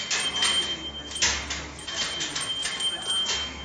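Parrot playing with a hanging bell toy in its cage: irregular clinks, taps and rattles of the bell and its chain.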